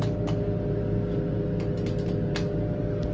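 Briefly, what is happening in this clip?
Westinghouse traction elevator, modernized by Schindler, setting off upward.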